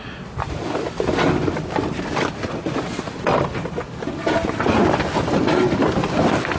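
Canvas grill cover rustling and scraping as it is pulled back by hand, with irregular knocks and handling noise from the phone being jostled. The sharpest knock comes about three and a half seconds in.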